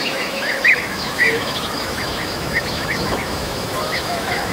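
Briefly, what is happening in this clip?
Water splashing and sloshing as a person wades through a shallow river.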